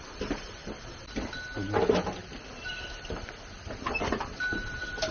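Livestock calling: a few short cries, the loudest about two seconds in and another near the middle.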